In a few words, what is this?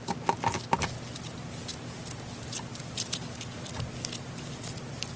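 slime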